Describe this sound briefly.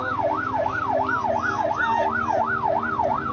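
Vehicle siren sounding in a fast yelp, its pitch sweeping up and down over and over without a break.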